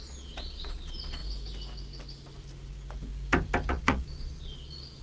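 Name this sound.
birds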